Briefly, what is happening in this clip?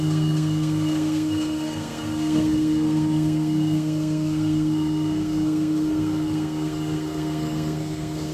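Four-line double-embossing tissue paper making machine running.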